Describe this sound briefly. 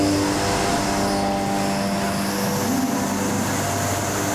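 Hydraulic wave generator of a large wave flume running.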